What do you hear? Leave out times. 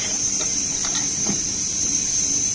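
A steady high hiss runs throughout.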